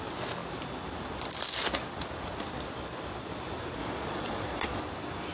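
A soft plush toy car being turned over in the hands, with a short crinkling rustle about one and a half seconds in and a single click near the end. Insects buzz steadily in the background.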